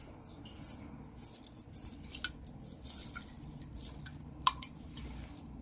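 Small wet grains of crushed metallurgical slag shifting and clicking against each other in a wet hand, with light drips. A few sharp clicks, the loudest about two-thirds of the way through.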